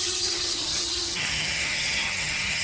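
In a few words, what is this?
power drill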